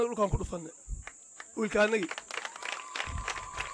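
A man speaking in short phrases into a handheld microphone, over a steady high insect drone. A steady whistle-like tone comes in about three seconds in.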